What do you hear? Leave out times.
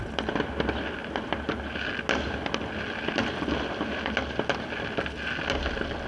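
Fireworks and firecrackers going off all around: irregular bangs and cracks.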